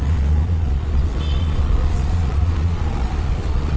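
Auto-rickshaw engine running with road noise while riding in the passenger cabin, a steady low rumble. A brief high tone comes through about one and a half seconds in.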